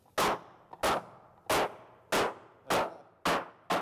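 Hammer driving nails into the wooden planks of a boat hull: a steady run of about seven sharp blows, roughly one every half-second, coming a little faster near the end.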